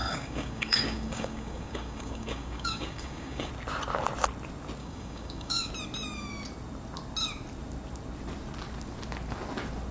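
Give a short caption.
Tabby kitten mewing for milk.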